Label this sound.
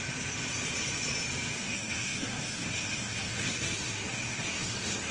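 freight train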